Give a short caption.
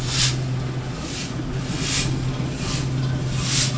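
Locomotive at a heritage steam railway working slowly.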